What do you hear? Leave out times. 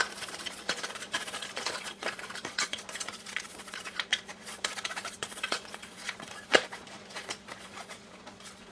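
A cotton tea towel rubbing over the plastic parts of a Samsung washing machine's detergent dispenser drawer as they are dried by gloved hands, with sharp plastic knocks against a wooden table now and then.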